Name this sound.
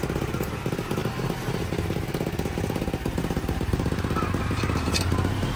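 motorcycle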